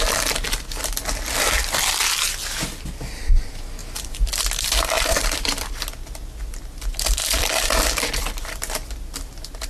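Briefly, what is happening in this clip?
Foil wrappers of 2017 Donruss Optic baseball card packs being torn open and crinkled by hand, one pack after another.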